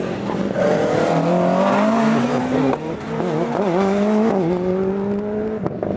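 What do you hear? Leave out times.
Rally car engine revving hard, its pitch climbing and dropping again and again through gear changes and lifts of the throttle.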